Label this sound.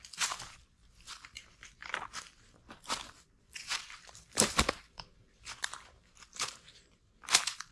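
footsteps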